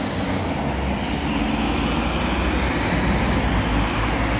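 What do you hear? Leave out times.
Road traffic passing close by on a multi-lane highway.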